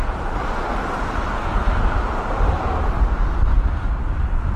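Airbus A330-200 jet engines at high power on the takeoff roll, heard from afar as a steady rumble that grows a little louder toward the end, with wind buffeting the microphone.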